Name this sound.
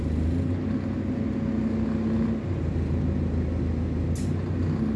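bus engine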